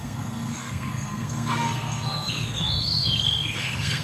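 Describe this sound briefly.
A low, steady engine-like hum runs throughout.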